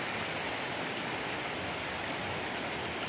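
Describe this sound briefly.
Swollen, muddy floodwater of a river rushing past in a steady roar.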